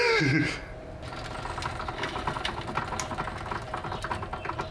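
A jack being let down slowly under the car's newly fitted coilover suspension: a steady run of fast, fine clicking over a faint hiss. A brief voice comes first.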